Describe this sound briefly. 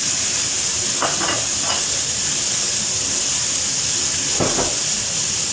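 Flour-dredged cod pieces sizzling steadily in hot oil in a stainless steel frying pan.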